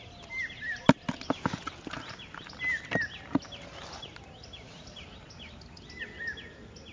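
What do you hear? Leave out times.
Birds calling around a pond.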